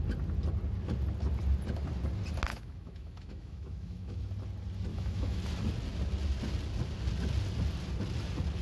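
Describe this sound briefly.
Car driving through a flooded road, heard from inside the cabin: a steady low engine and road rumble.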